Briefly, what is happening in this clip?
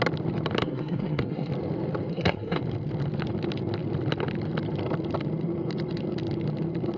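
Steady rush of wind and road noise on the microphone of a camera riding on a moving bicycle. Frequent short clicks and knocks run through it.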